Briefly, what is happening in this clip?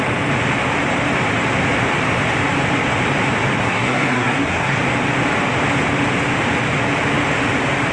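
Industrial coconut chips dryer running: a loud, steady machine hum and rush of noise that holds level throughout.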